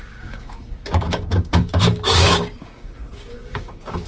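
Cordless drill-driver running in a few short bursts about a second in, backing out screws, mixed with clicks and knocks of metal parts being handled.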